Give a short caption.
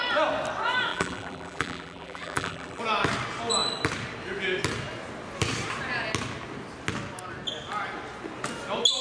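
Basketball dribbled on a hardwood gym floor, the bounces ringing in the hall, with sneakers squeaking in short bursts as players cut. Spectators and players talk and call out underneath.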